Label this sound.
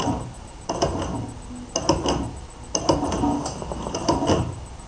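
steering wheel motor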